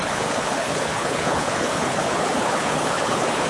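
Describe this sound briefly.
A steady, even rushing noise that holds at one level throughout, with no bird calls or other distinct sounds standing out.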